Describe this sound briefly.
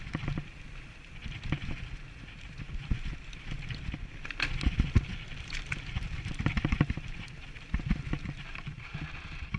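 Mountain bike ridden over a dirt forest track: continuous tyre and ride rumble with irregular knocks and rattles as the bike goes over bumps.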